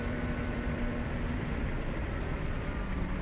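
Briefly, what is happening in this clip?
Race car at full throttle heard from inside the cabin.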